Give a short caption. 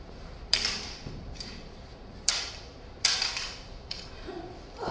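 Lightsaber blades clacking against each other in a sparring duel: about twenty sharp strikes at an uneven pace, some in quick pairs, each with a short ringing tail.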